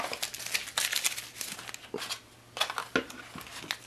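Cardboard box and plastic insert tray being handled and rummaged through: irregular crinkling and clicking, with a short pause a little past halfway.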